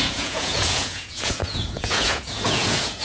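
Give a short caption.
Large woven plastic sacks of flour being dragged, lifted and set down on a tiled floor: irregular rustling and scraping of the sack fabric.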